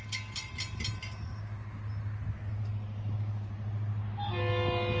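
A railroad crossing bell rings rapidly, about five strikes a second, over a steady low rumble, and stops about one and a half seconds in. Near the end an approaching Florida East Coast Railway diesel locomotive sounds its multi-tone air horn in one long chord.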